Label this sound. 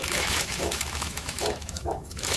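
plastic bag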